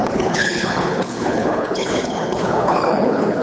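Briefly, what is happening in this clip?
Doubles badminton rally: rackets hitting the shuttlecock in a string of sharp strikes at irregular intervals, along with players' footfalls on the court floor, under background chatter echoing in a large gym hall.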